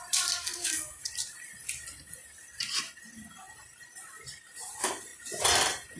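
Water splashing and dripping in an aluminium cooking pot as handfuls of soaked rice are put in, in a few scattered splashes with the loudest near the end.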